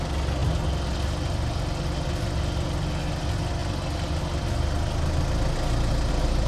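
Land Rover Series III 4x4's engine running at low revs while crawling off-road, growing a little louder toward the end.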